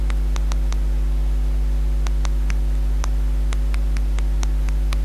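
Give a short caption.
Fingernails tapping on the touch screen of an older LG phone while texting.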